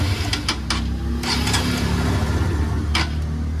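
Honda CB Shine 125's single-cylinder four-stroke engine idling steadily through its silencer with the choke off, not long after a cold start. A few light clicks sound over the idle.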